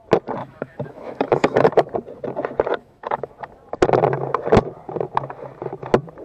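GoPro camera rattling and knocking in a loosely fitted base-plate mount as the wearer moves, an irregular clatter of clicks and scraping; the mount is not fully secured.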